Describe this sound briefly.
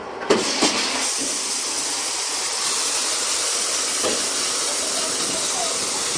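Car driving on a wet road in the rain, heard from inside the cabin: a loud, steady low rumble of tyres and road.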